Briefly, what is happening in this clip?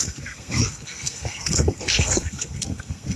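Choppy sea water splashing and slapping against the hull of a small outrigger boat, in irregular thumps and surges.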